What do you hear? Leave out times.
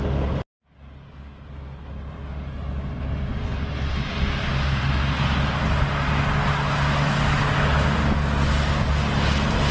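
Valtra tractor engine running steadily under load while mowing with a front mower.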